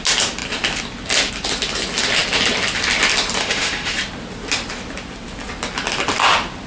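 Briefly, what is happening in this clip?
Plastic packaging rustling and small hard objects clicking and knocking on a desk as small parts are unwrapped by hand.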